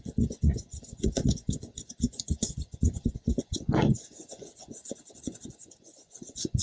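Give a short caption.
Fingers and a small block rubbing and pressing glued paper cut-outs flat onto a card: quick scratchy strokes with light knocks.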